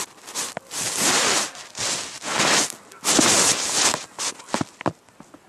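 Rustling and handling noise: three swishing bursts of about a second each, then scattered sharp clicks near the end.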